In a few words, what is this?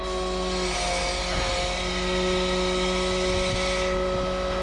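hydraulic pump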